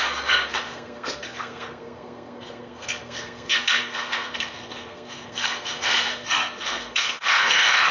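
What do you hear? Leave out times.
Hand metal snips cutting a sheet-metal Z-closure strip to length: a run of short, irregular metallic snips and scrapes, with the strip rattling as it is handled. A steady low electrical hum runs underneath.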